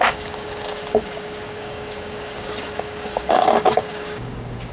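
Light clicks and taps from handling a small plastic bottle of 3-in-One oil while oiling a bench vise's nut, with a short burst of clicking and rustling a little past halfway as the bottle is put down and a cloth rag taken up. A faint steady hum stops shortly after.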